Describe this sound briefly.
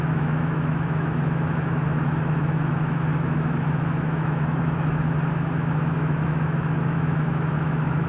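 A steady low hum over a faint noise bed.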